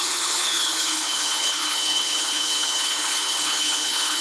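Electric drill with a small bit boring a screw hole through a radio's sheet-metal chassis. The motor's whine rises slightly at the start, settles back, then holds steady.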